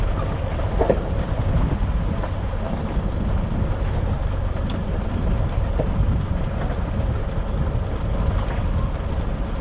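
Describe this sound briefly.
Isuzu D-Max 4WD driving on a rough dirt track: a steady low rumble of engine, tyres and wind, with occasional sharp knocks and clicks from the bumpy ground.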